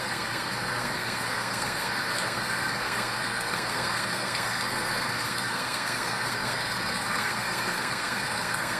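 The Laundry Alternative compact fully automatic washer filling its tub with water for the first rinse: a steady rush of incoming water over a low, even hum.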